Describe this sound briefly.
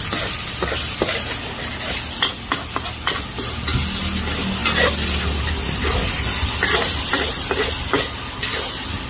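Noodles and eggs frying in a steel wok, with a steady sizzle and frequent scraping and clicking as a metal spatula stirs and tosses them against the pan.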